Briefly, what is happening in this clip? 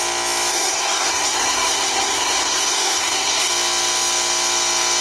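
Air compressor running steadily with a whine.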